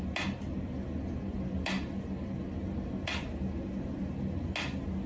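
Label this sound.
metronome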